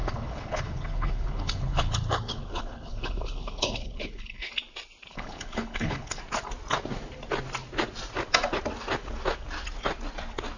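Close-up eating sounds: people chewing mouthfuls of rice and curry eaten by hand, with many quick wet mouth clicks and smacks. The sound briefly drops out about four and a half seconds in.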